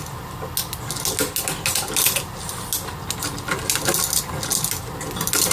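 Screwdriver working the terminal screw of an old three-way light switch to free the common wire: scattered small metallic clicks and ticks of tool, screw and wire against the switch, with a quick cluster near the end.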